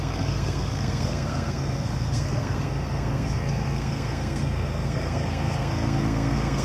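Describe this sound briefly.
Piper PA-32R single-engine piston airplane taxiing at low power.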